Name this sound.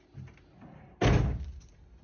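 car door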